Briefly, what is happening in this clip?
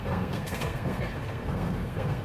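Express train with LHB coaches running at speed, heard through an open coach doorway: a steady rumble of wheels on rail with irregular sharp clicks over rail joints, while another train runs close alongside on the next track.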